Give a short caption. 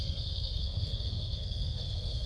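Insects chirring steadily in one continuous high-pitched band, over a steady low rumble and faint scattered clicks.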